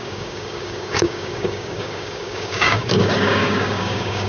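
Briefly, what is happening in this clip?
Garrard record changer on a 1963 Kriesler stereogram cycling before play.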